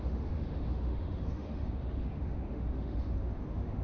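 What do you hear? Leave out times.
City park ambience: a steady low rumble of distant traffic with scattered bird chirps.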